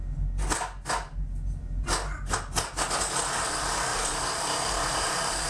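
Pneumatic impact wrench (air gun) loosening the nut on a riding mower's pulley: a few short bursts, then a continuous run from about three seconds in.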